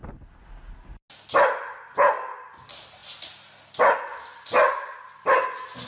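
Wind buffeting the microphone from a moving car's open window, cut off abruptly after about a second and a half. Then a golden retriever barks at a remote-control toy car: about half a dozen loud, sharp barks in two runs, two and then three, with a couple of softer ones near the end.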